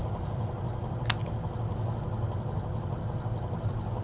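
Steady low background hum with a single faint tick a little over a second in.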